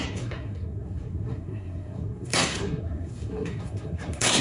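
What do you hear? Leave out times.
A pry bar breaking loose the wooden edge trim and ceramic tiles of an old tiled countertop.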